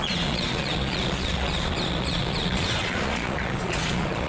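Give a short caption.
A wire whisk stirring a wet wheat-flour batter in a stainless steel bowl, making faint, steady sloshing and the scrape of the wires against the metal.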